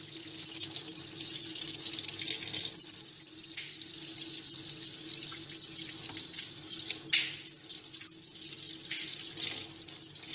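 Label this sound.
water tap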